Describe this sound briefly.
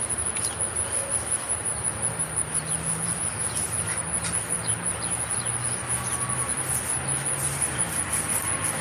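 Insects trilling steadily in a high, fast-pulsing tone, faint against a quiet outdoor background.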